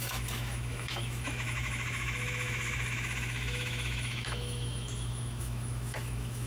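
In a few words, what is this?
foil pans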